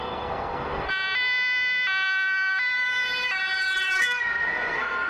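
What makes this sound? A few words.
siren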